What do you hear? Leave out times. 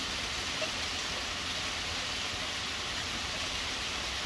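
Steady rain falling, with scattered louder individual drops.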